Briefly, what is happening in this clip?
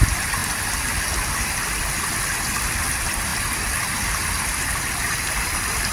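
Shallow stream running over and below a low concrete weir: a steady rush of water, with a few brief low bumps.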